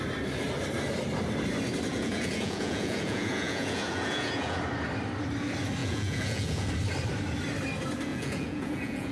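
Double-stack intermodal freight train's well cars passing close at speed: a steady, loud rumble of steel wheels running on the rails.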